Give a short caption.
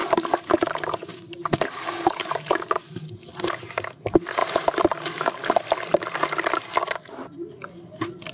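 Hands squeezing and crumbling a wet sand-cement chunk in a tub of cement water. Water sloshes and trickles with gritty crumbling, coming and going with short pauses.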